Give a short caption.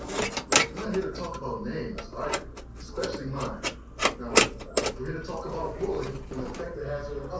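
Irregular clicks and light rattles of hands working at the wires of a replacement furnace control board inside the sheet-metal cabinet, with indistinct speech behind them.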